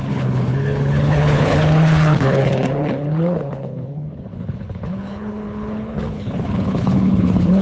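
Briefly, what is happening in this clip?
Rally car engines revving hard through the gears on a gravel stage, the pitch climbing and dropping back with each shift. Three cars swell up loudly as they pass.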